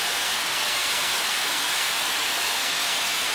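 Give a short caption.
Heavy rain pouring down, a loud steady hiss without a break.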